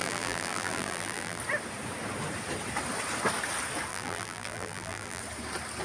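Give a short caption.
Sea waves washing against a rock breakwater.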